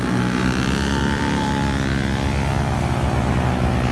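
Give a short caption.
Honda Grom's small single-cylinder engine held at high revs while its rear tyre spins through burnouts and donuts.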